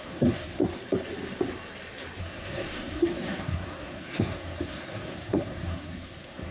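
Wooden spatula stirring brain pieces through masala in a non-stick frying pan, with irregular knocks of the spatula against the pan over a faint sizzle of the frying.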